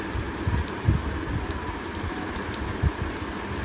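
Curry gravy simmering in a pan on the stove: a steady crackling, bubbling hiss, with a couple of dull knocks about a second in and near the end.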